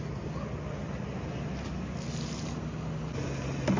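A steady low mechanical hum, like an engine running, with a short knock and slosh near the end as a steel mug is dipped into a plastic drum of water.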